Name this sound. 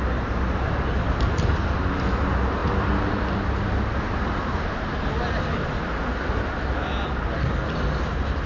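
soccer game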